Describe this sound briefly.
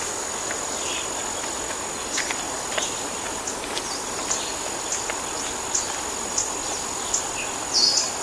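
A steady, high-pitched insect trill holding one pitch, with scattered short chirps and a few light clicks.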